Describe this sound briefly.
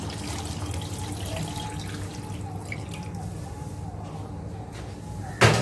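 Hot water poured from a bowl into a kadai of mutton curry, splashing into the gravy.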